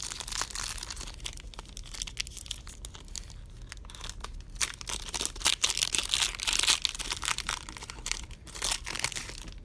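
Plastic trading-card pack wrappers being torn open and crinkled in the hands: a steady run of rustling and ripping, loudest about five to seven seconds in.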